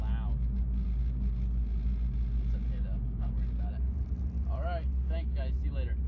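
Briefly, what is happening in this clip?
Steady low engine and road drone inside the cab of a moving truck.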